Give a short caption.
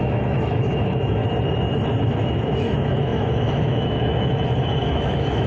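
Lahore Orange Line electric metro train running at speed, heard from inside the carriage: a steady low rumble with a thin high whine that rises slowly in pitch.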